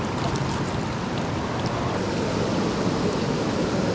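Fast, shallow stream current rushing steadily in the tailwater below a waterfall.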